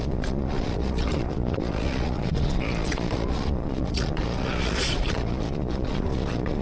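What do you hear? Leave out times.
Close-up eating sounds: sticky, wet clicks and smacks of fingers pulling apart braised pork head adobo and of open-mouthed chewing. The clicks come many times, quick and irregular.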